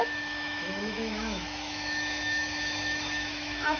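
Handheld hair dryer running steadily: a constant hum and thin high whine over the rush of blown air.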